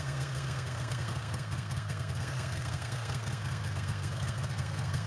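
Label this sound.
snowmobile engine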